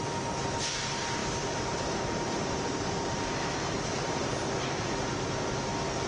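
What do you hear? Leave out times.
Magnesium wire treatment of molten iron for ductile iron: a steady, loud rushing roar from the reacting ladle and treatment station, with a steady two-note machinery hum and a few faint cracks.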